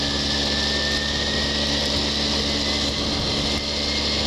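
ATV engine running at a steady cruising speed, its drone holding an even pitch, with a steady hiss over it as the quad travels along a dirt track.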